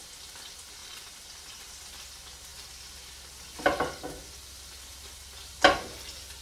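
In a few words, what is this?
frying pan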